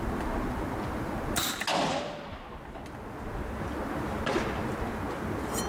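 Suppressed shot from an Edgun Leshiy 2 .25 PCP air rifle: a sharp crack, then a fraction of a second later the pellet's strike with a short ringing tail. Another sharp click comes about three seconds later.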